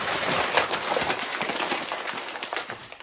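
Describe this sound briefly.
Close-up rustling and crinkling of a bag being handled.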